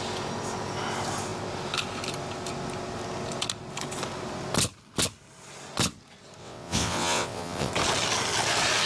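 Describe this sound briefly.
Pneumatic coil roofing nailer firing nails through asphalt shingles.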